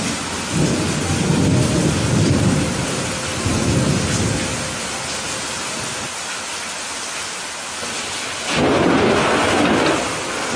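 Thunderstorm: steady rain with a low rolling rumble of thunder in the first half. A loud, sharp thunderclap comes in suddenly a little past the middle and peaks again about a second later before dying away.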